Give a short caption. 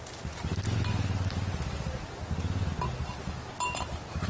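Clicks and clinks of well-pipe fittings being handled and pushed onto a well casing.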